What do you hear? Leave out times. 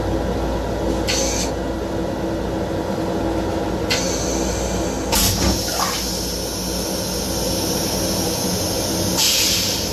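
Metro-North M7 railcar toilet flushing.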